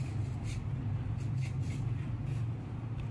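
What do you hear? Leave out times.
Utility knife slicing along the edge of a roll carpet, a string of short, scratchy cuts through the woven backing over a steady low hum.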